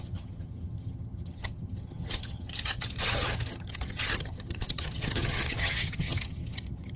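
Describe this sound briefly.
Topps Heritage baseball card pack wrappers being torn open and crinkled by hand, in repeated bursts of crackling.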